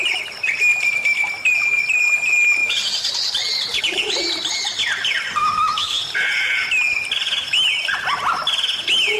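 Bali myna singing continuously: a varied run of whistles, held notes repeated several times and quick chattering phrases, with a few lower notes.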